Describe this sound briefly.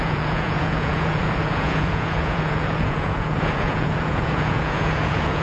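Yamaha Fazer motorcycle engine under way, with wind rushing over the camera.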